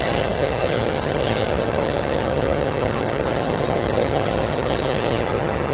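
Freight train of enclosed autorack cars rolling past, a steady rumble of steel wheels on rail.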